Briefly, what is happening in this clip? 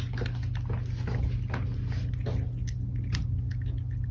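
A cat crunching dry kibble from a dish, a steady run of small irregular crunches and chews, over a steady low hum.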